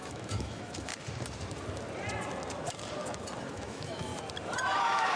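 Badminton rally: several sharp racket strikes on the shuttlecock and shoes squeaking on the court, with crowd voices rising about four and a half seconds in as the point is won with a net touch.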